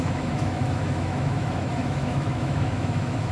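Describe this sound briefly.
Steady rumble of a gas burner under a pot of rice boiling in coloured water.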